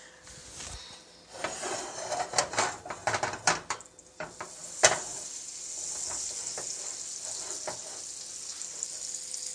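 Clicks and knocks of pan and utensil handling, loudest a sharp knock about four and a half seconds in. Then butter and olive oil start to sizzle steadily in the frying pan as the butter melts.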